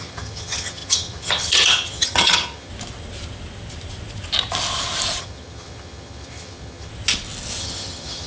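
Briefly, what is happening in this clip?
Craft knife cutting through cardstock and foam board in short, irregular strokes, with a few sharper clicks of the blade.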